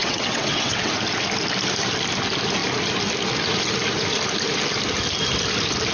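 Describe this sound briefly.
Water trickling and pouring steadily in a small homemade tabletop waterfall, running down over a Shiva lingam into cut plastic bottles.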